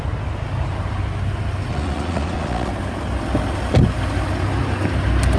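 Range Rover rear passenger door shut with one heavy thud about three and a half seconds in, then two lighter clicks near the end, over a low steady hum.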